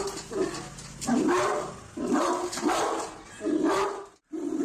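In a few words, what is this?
dog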